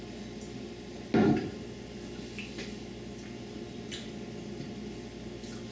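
A drinking glass set down once on a wooden table with a sharp knock, about one and a half seconds in. A few faint small clicks follow over quiet room tone.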